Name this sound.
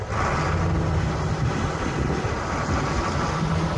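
tractor engine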